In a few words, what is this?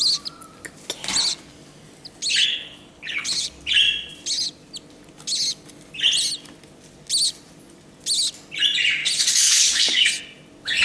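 budgerigar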